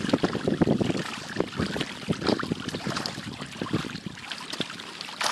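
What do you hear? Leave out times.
Pond water splashing and churning as a crowd of feeding fish, snakeheads among them, thrash at the surface, with sharp slaps of fish breaking the water.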